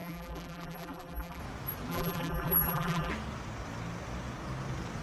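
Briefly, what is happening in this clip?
Steady outdoor traffic hum from passing road vehicles.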